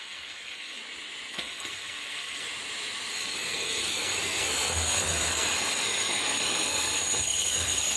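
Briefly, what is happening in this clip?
Two-car JR Shikoku diesel railcar train (KiHa 32 and KiHa 54) approaching and running past close by, its noise building steadily with a low engine drone.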